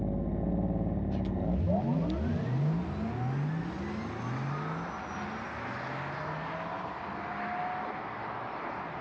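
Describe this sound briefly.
Porsche Taycan 4 Cross Turismo's electric motors accelerating hard.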